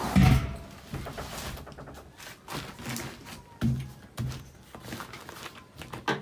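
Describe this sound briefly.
Household items being handled in a storage chest.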